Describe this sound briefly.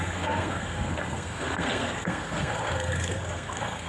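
Diesel engines of heavy construction machinery, an excavator and dump trucks, running steadily, with scattered sharp knocks and clanks from the work.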